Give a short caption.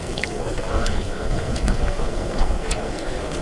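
A crappie is reeled in on a spinning rod and lifted into a boat, giving scattered clicks and knocks from the reel, rod and hull, with light water splashing.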